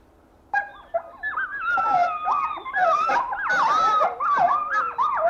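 Gray wolves howling in chorus, several voices overlapping with wavering, sliding howls mixed with higher yips and whines. It starts suddenly about half a second in and thickens into a dense pack chorus.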